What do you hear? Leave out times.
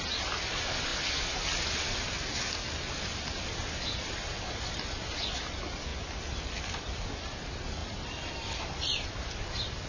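Outdoor nature ambience: scattered short bird chirps over a steady high hiss.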